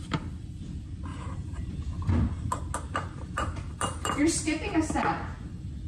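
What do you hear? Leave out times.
Kitchen clatter: utensils clinking and knocking against a stainless steel mixing bowl in irregular strikes.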